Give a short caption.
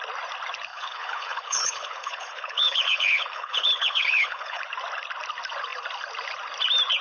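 Steady trickling of running water.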